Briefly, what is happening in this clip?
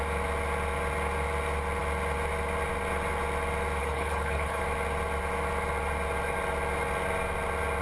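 Engine of a flex-wing ultralight trike running at a steady cruise in flight, a constant unchanging drone.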